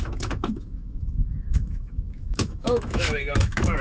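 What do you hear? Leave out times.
Steady low rumble of wind and water around a small open boat.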